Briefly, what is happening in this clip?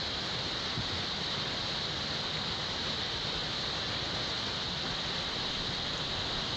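Whitewater rushing through a river play hole: a loud, steady roar of churning water with no let-up.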